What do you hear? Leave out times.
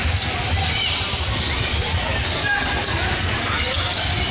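Basketball game play in a large echoing gym: a ball bouncing on the hardwood court and players' feet on the floor, with spectators' voices in the background.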